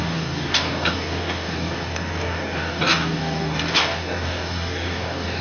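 Komatsu PC45MR mini excavator's diesel engine running steadily under load while digging a trench, with four short sharp knocks as the bucket and arm work the soil.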